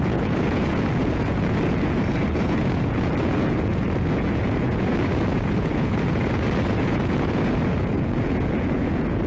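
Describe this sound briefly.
Onboard view of a Multiplex Easy Star RC plane: its electric pusher motor whines steadily.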